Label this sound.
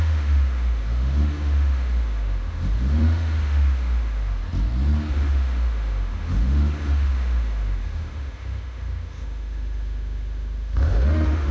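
car exhaust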